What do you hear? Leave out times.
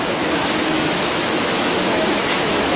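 Loud, steady, hiss-like ambience of a busy airport terminal hall, with a faint murmur of voices underneath.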